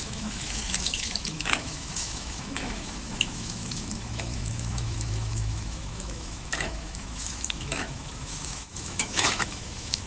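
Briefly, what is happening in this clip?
Wheat-flour and semolina batter deep-frying in hot mustard oil in an iron kadai, sizzling steadily, with scattered sharp clicks and scrapes as a steel ladle works in the pan.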